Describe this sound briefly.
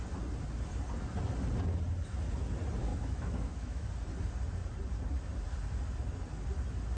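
Caltrain commuter train running at speed, heard from on board: a steady low rumble of wheels on rail.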